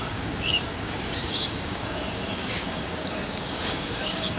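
A few short, high bird chirps, scattered a second or so apart, over steady outdoor background noise.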